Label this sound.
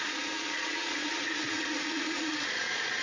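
blender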